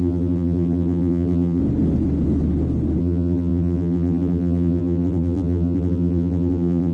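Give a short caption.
Steady low rumble of a Boeing 737-700's CFM56 turbofan engines and airflow, heard inside the passenger cabin as the airliner climbs out after takeoff.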